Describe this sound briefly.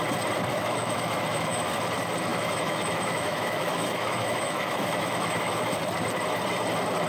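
Rail-mounted golf cart running along an old railway track: the steady rumble and rattle of its wheels on the rails, with a thin steady high whine over it.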